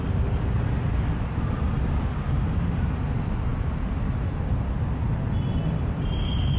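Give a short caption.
City street traffic: a steady rumble of passing engines and tyres, with a few brief high-pitched tones over it.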